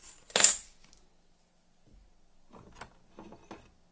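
A metal hand tool is set down on the workbench with a sharp, ringing clink about half a second in, followed near the end by a few light clicks and knocks of tools being handled.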